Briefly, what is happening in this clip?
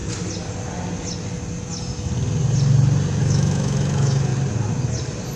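Outdoor ambience.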